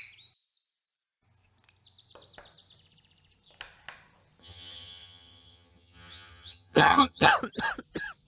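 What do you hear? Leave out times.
Small birds chirping.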